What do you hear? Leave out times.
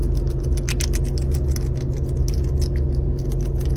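A domestic duck's bill crunching and clicking on ice cubes in a plastic cup: a long run of small, irregular sharp clicks.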